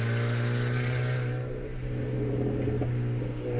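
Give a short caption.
A 2016 Chevy Cruze with its resonators cut off and the exhaust dumped out the bottom, heard from inside the cabin under hard acceleration.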